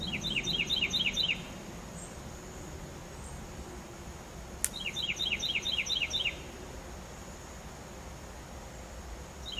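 A songbird singing the same phrase three times, each a quick run of about seven falling notes lasting just over a second, over a steady high insect drone.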